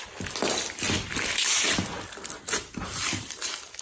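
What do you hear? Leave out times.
Thick glossy slime being squeezed, stretched and folded by hand in a glass dish.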